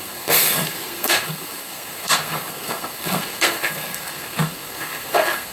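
Round-nose pliers gripping and bending thin silver wire: a handful of small sharp metal clicks about a second apart, the loudest about a second in, with a brief rustle of handling just before it.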